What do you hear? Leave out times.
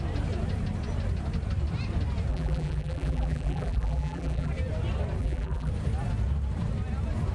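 Steady low rumble of classic car engines idling as the cars creep past at walking pace, with crowd chatter over it.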